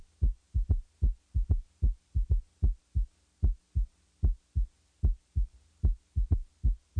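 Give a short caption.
Heart sounds as heard through a stethoscope.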